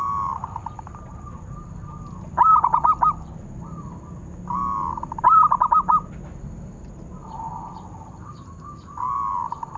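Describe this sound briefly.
Zebra dove (perkutut) cooing.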